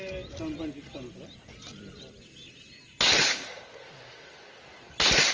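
Two rifle shots about two seconds apart, each a sharp crack with a short echo trailing off.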